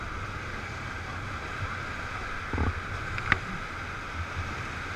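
Whitewater rapids rushing steadily around an inflatable raft, with a single sharp knock about three and a half seconds in.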